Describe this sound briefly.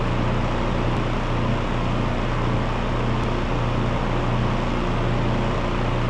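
Steady low electrical hum over an even air-noise hiss, the background drone of a room.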